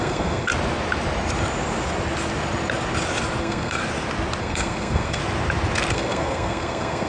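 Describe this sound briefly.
A cat eating from a plastic tray.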